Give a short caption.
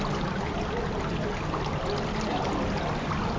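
Water trickling steadily into a swimming pool's overflow gutter beneath its grating, with a few faint knocks along the way.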